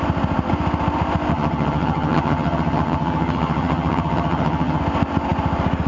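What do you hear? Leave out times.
Motorcycle engine running steadily.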